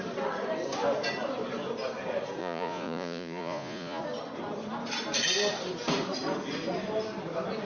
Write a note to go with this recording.
It's sound of cafe where I had lunch.